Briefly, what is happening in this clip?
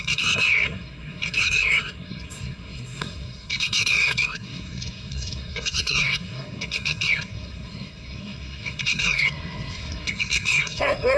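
Red-wattled lapwings giving loud, shrill alarm calls in repeated short bursts of rapid notes, mobbing dogs that are near their eggs.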